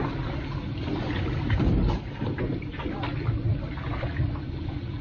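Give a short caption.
Water lapping and splashing around a small aluminum fishing boat.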